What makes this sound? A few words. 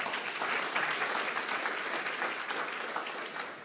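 applause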